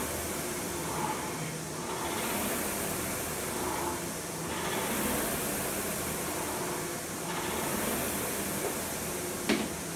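Concept2 Model E rowing machine's air flywheel whirring, swelling with each pull and easing off in between, every few seconds. A sharp click near the end.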